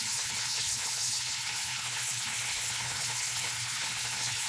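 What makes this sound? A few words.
running water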